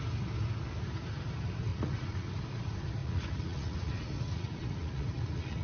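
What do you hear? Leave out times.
Caramel sizzling in a frying pan as it is stirred with a wooden spatula, with a few sharp taps of the spatula on the pan.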